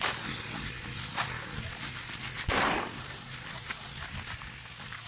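A few sharp knocks over rustling and movement in grass, the loudest a short bang with a brief low rumble about two and a half seconds in.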